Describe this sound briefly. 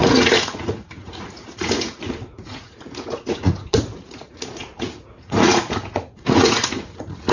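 Hands squeezing and pressing slime: runs of short sticky crackles and pops.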